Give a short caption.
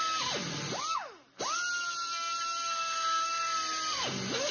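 A handheld pneumatic tool with a bit, running in short bursts to enlarge a bolt hole in a steel bicycle-engine mounting bracket. Each burst is a steady high whine over air hiss that rises as it spins up and falls as it winds down.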